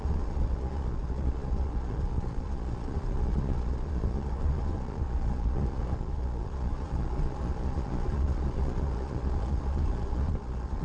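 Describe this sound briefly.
Steady road and wind noise from a vehicle driving along a paved highway: a constant low rumble with a faint hum from the drivetrain and no change in speed.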